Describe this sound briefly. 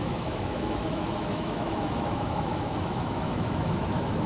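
A loud, steady low rumbling drone in the night sky, recorded on a phone.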